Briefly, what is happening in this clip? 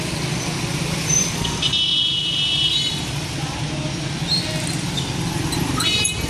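Street traffic.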